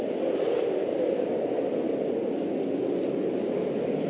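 Jet noise from the JF-17 Thunder's single RD-93 turbofan as the fighter flies its display: a steady, loud rumble that swells just before and then holds.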